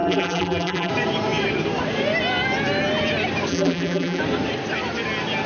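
Engine of a Transit Steamer Line excursion boat running steadily under way, with people's voices talking over it in the middle.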